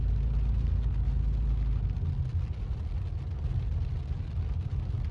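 Inside a car driving through a heavy downpour: a steady low rumble of the engine and tyres on the wet road, with rain hitting the roof and windshield.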